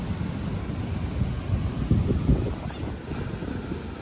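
Surf breaking on a sandy beach, with wind buffeting the microphone in a low rumble that gusts louder a little past halfway.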